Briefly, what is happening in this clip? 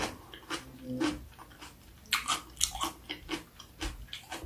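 Close-up chewing and crunching of a raw bell pepper cup stuffed with mashed vegetables.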